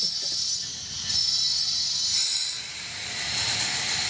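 Sandstone being worked in a carving workshop: a steady, high scraping hiss with a thin whine over it, swelling and easing about every second or two.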